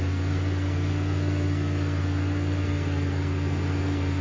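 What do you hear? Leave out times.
A Nissan 4x4's engine running steadily at a constant speed, a low, even drone with no revving.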